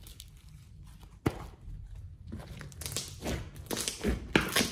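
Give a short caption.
Hands squeezing, pressing and stretching a large batch of glitter slime. It makes bursts of rapid clicking and popping, with short pauses between handfuls.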